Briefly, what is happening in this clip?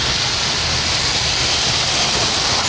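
Slow, congested city traffic on a wet, slushy road: engines running and tyres hissing on the wet surface.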